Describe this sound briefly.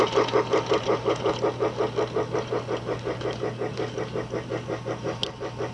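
Toy Story Ready To Play toy train running around its plastic track.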